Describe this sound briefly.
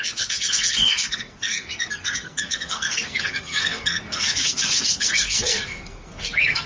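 Many cage birds, cockatiels among them, chirping, whistling and squawking without pause, the calls overlapping.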